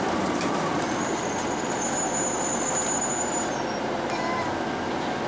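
TTC CLRV streetcar running along its track, heard from inside the car: a steady rumble of wheels and motor, with a thin high squeal from about a second in, lasting some two seconds.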